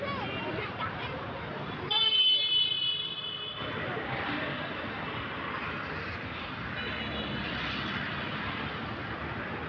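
Busy street traffic and crowd noise, with a vehicle horn sounding once for about a second and a half a couple of seconds in.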